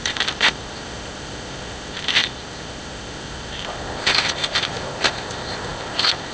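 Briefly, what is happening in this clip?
Small steel knife carving the point of a wooden bow-drill spindle.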